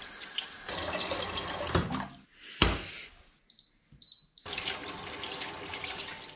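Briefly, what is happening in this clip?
Kitchen tap running into a sink.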